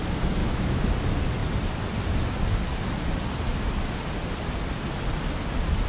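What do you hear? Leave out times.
Steady rain with rolling thunder.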